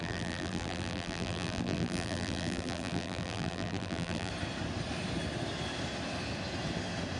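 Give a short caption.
Double-stack intermodal container train's well cars rolling past at speed: a loud, steady rumble of wheels on rail, with faint high squeals drifting in and out.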